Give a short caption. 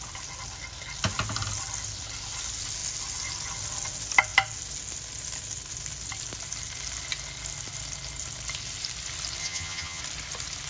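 Food sizzling in a hot frying pan.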